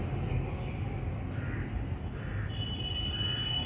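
A crow cawing three times, short calls about a second apart, starting about one and a half seconds in. A steady high whistling tone comes in near the end.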